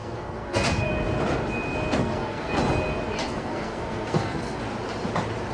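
Inside an E233-5000 series commuter train stopped at a station, the doors open with a sudden burst of noise about half a second in. A short chime then repeats three times over the train's steady cabin noise, with a few clicks.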